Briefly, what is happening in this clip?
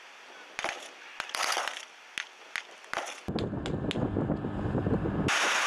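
Scattered sharp cracks of distant gunfire over a low rumble of boat engines and surf.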